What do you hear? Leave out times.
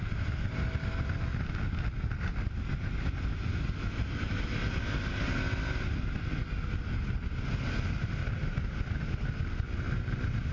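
KTM 990 Adventure's V-twin engine running hard on the road, its pitch rising repeatedly as it accelerates and dropping back between gear changes, under a heavy rush of wind and road noise.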